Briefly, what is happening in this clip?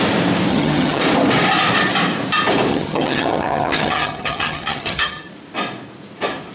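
Ceramic plates clattering and clinking as they are stacked into a dish rack at a commercial stainless-steel dishwashing station, over a steady hiss.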